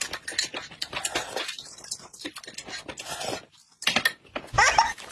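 Close-up eating sounds: chewing and lip smacking over rice and braised pork, with light clicks of chopsticks against a porcelain bowl. A short vocal sound comes about four and a half seconds in.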